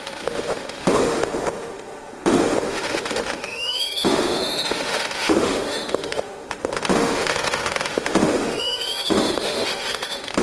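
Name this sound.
fireworks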